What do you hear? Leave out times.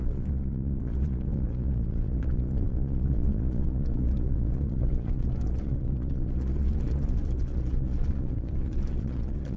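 Steady low rumble of a car driving.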